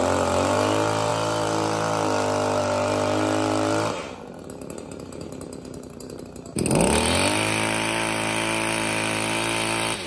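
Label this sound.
hedge trimmer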